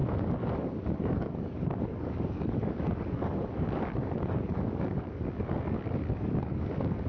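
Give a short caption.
Antonov An-2's nine-cylinder radial engine running steadily on the ground, a dense, even, rapidly pulsing drone that holds at the same level throughout.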